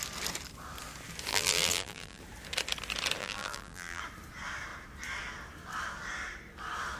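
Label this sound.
cat food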